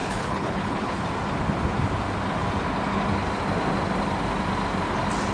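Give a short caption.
Steady urban background noise: an even, continuous rumble with a faint steady hum and no distinct events.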